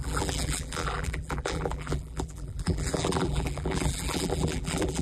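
Paper dollar bills being handled and counted by hand: faint rustling with scattered light clicks and taps.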